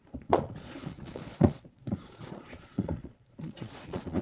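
Handling and rummaging noises: a few irregular sharp knocks, two of them loud, among rustling, as plastic DVD cases are sorted through.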